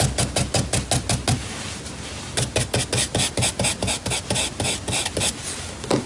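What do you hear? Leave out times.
Charcoal on paper: faint rubbing.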